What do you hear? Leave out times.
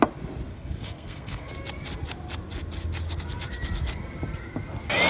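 A soft brush scrubbing a small circuit board gives faint scratching and ticks.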